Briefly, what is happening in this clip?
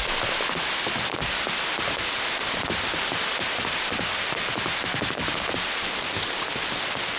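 Rain falling steadily, with many individual drops clicking sharply on a nearby surface.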